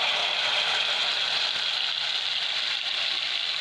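Wet green masala paste sizzling steadily in hot butter in a kadhai, a continuous crackling hiss as it starts to fry.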